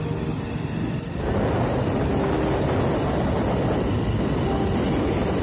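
Motorcycle riding along at speed, its engine under a heavy rush of wind on the microphone that grows louder about a second in.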